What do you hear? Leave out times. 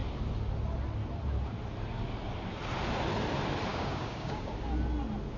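Small waves washing up on a sandy shore.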